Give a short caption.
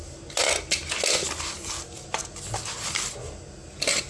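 Paper pages of a handmade notebook being turned and handled: a few sharp rustles and snaps.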